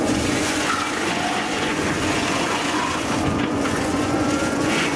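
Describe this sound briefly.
A machine runs with a steady hum while wood is crushed, with a string of sharp cracks and splintering.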